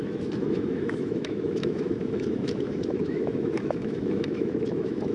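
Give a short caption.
Steady low rumble of wind buffeting the microphone and tyres rolling on tarmac during a bicycle ride, with scattered light clicks and rattles throughout.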